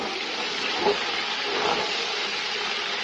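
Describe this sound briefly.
Palm oil frying in a large aluminium pot, a steady sizzle and crackle, stirred with a plastic ladle that gives a few soft knocks.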